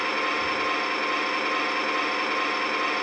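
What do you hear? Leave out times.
RailSounds 4.0 sound board in an Atlas Master GP35 model locomotive, playing a steady diesel engine sound through its small speaker, with a thin steady whine in it.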